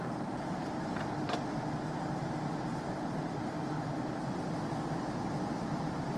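JR Kyushu 815 series electric train standing at the platform, its onboard equipment giving a steady low hum, with a faint click about a second in.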